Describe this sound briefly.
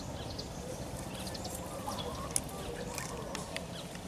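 Scattered short, high-pitched animal calls and chirps over a low outdoor background.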